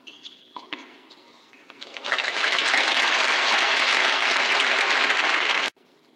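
A few tennis ball strikes in a rally, then a crowd applauding loudly for about four seconds, which cuts off suddenly.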